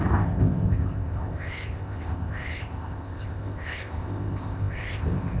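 A bird giving four short, harsh calls about a second apart, over a steady low hum.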